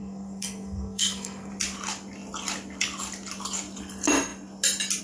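Metal spoon clinking and scraping against a porcelain soup bowl and plate during a meal, mixed with eating and chewing sounds: a string of irregular short clinks, the loudest about four seconds in.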